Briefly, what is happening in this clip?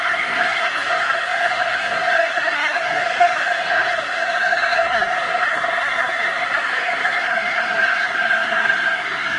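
Piko H0 'Ludmilla' model diesel locomotive running, its sound decoder playing a steady diesel engine drone through a small speaker, with a whining tone on top.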